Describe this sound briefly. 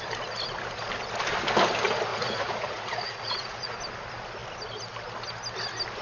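Birds calling faintly in short, scattered chirps and calls.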